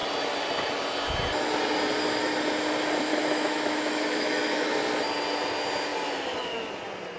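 Cuisinart electric hand mixer whirring steadily as its beaters whip heavy cream and sugar in a stainless steel bowl, then winding down near the end.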